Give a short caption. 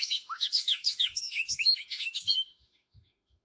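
Recording of a bobolink singing: two long runs of rapid, tumbling notes that jump up and down in pitch.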